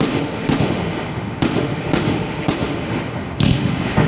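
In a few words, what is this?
firework cake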